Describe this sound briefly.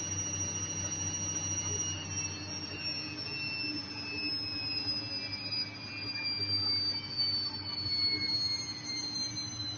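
Hotpoint WMA30 washing machine on an interim spin: a steady high whine over a low hum.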